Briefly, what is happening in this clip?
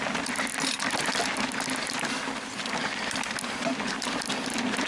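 Mountain bike ridden over a rough dirt forest trail: continuous rattling and clicking of the bike over roots and stones.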